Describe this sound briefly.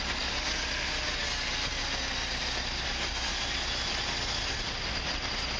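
Fire trucks' diesel engines and pumps running, a steady rumble and hiss with a constant low hum.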